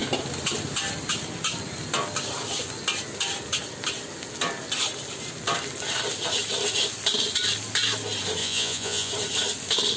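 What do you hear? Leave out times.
Metal spatula scraping and clanking against a large iron wok as egg fried rice is stir-fried.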